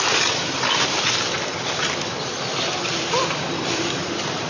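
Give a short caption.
Macaques moving about on dry leaf litter.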